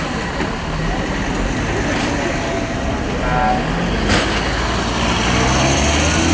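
Van engine and tyres passing close in street traffic, growing louder toward the end. A short horn toot sounds near the end, just before the noise drops away.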